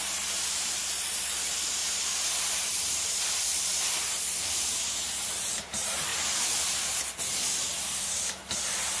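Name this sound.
carpet extractor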